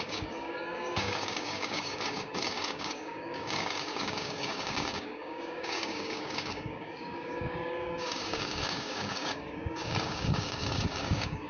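Stick (arc) welding on steel: the electric arc crackles and sizzles in runs of one to two seconds, stopping briefly between runs. A few dull knocks come near the end.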